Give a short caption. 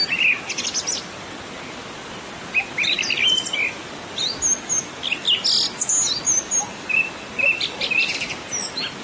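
Small songbirds chirping and twittering: a near-continuous run of short high calls and quick trills, broken by a few brief pauses.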